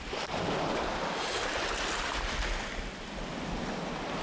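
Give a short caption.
Small waves washing at the shore.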